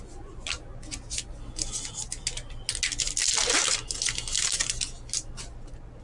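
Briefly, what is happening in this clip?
A Topps baseball card pack's wrapper torn open by hand.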